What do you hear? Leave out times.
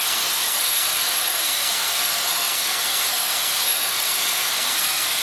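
Small RC turbojet engine, about 70 lb of thrust, running steadily at power: a loud jet roar with a high turbine whine.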